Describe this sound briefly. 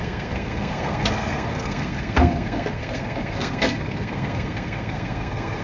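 An engine idling steadily.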